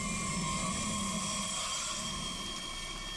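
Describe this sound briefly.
Ominous background-score drone: a low rumble that swells and fades several times, with a steady hiss above it.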